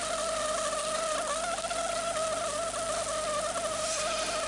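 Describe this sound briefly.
Juices of a freshly roasted pork roast sizzling: a steady, slightly wavering high whine like a buzzing insect, over a light hiss with faint crackles.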